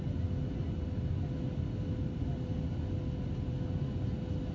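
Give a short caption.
Steady cabin noise of a Boeing 737-800 in flight, heard from a window seat over the wing: the low, even rumble of its CFM56 turbofan engines and the rushing airflow, with a thin steady tone running through it.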